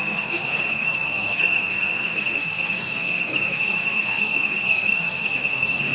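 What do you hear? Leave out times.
A steady, high-pitched insect chorus.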